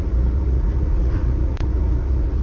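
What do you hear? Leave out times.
Steady low background rumble with a faint hum, and a few faint brief scratches and clicks.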